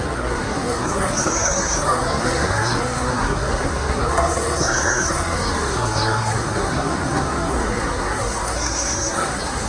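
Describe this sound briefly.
Outdoor ambience of wind and birds.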